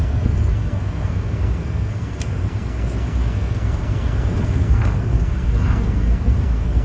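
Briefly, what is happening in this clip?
Amtrak Northeast Regional train at speed heard from inside a passenger coach: a steady low rumble of wheels on rails.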